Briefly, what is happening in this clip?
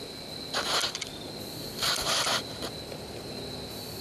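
Insects trilling steadily at one high pitch.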